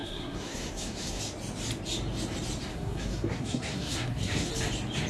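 Fingers mixing and squeezing rice on a plate by hand, making many short, soft rubbing and squishing sounds.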